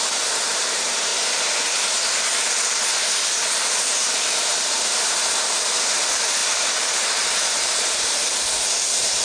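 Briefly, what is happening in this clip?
Steady rushing noise of a steam-hauled train running, heard from an open carriage window.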